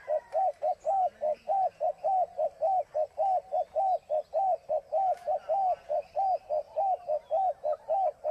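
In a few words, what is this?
dove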